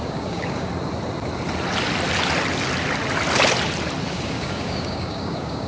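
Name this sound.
waves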